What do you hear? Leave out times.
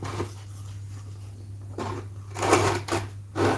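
Paper instruction booklet rustling as it is handled, in a series of short irregular rustles.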